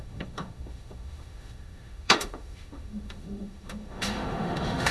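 Steel chain of a chain hoist clicking and clinking as a heavy electric motor is lowered on it, with one sharp metal clank about two seconds in. A steady noise comes up about four seconds in.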